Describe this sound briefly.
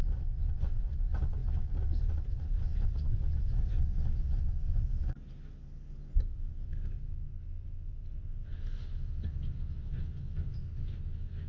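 Road noise of a coach bus heard from inside the cabin: a steady, heavy low rumble of tyres and drivetrain.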